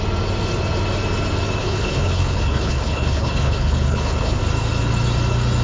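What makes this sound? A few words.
farm machine engine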